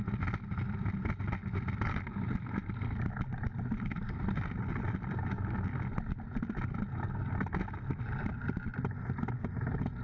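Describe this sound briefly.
A DN iceboat sailing fast: its steel runners on the ice make a steady, loud rumble with a low hum, mixed with wind on the microphone.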